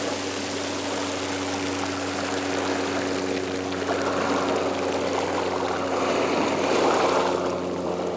La Couarde-sur-Mer, France - The sea
The sea during the low tide on the small beach of La Couarde.